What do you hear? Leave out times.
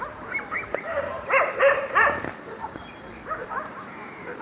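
Birds calling outdoors, many short curving whistled chirps overlapping.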